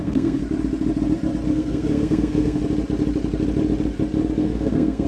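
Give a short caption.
Honda CBR600F2's inline-four engine idling steadily through a homemade stainless steel exhaust muffler. Late on, one quick blip of the throttle makes the note rise and fall back to idle.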